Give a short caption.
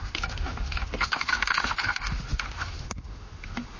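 Mesh bait trap being handled and shaken out over a bucket, its wire frame and netting rattling and clicking in quick irregular knocks.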